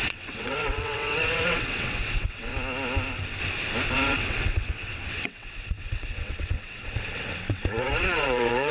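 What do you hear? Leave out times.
2009 KTM EXC 125's two-stroke single-cylinder engine revving up and down under throttle on a dirt track, its note climbing and falling again and again.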